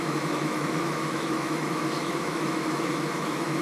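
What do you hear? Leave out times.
Steady fan-like mechanical hum with a few faint light clicks.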